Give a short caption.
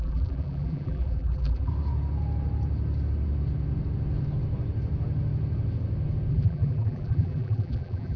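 KiHa 85 diesel railcar on the move, its Cummins diesel engine running with a steady low drone under the rumble of the train, heard from inside the carriage.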